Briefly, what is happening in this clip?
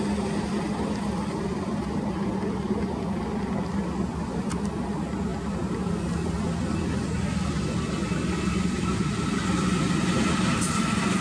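CC203 diesel-electric locomotive hauling a passenger train past at close range: a steady diesel drone over loud wheel-and-rail noise.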